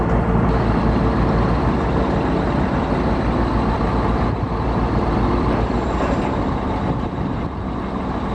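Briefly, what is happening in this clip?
Heavy construction machinery engines running, an excavator among them.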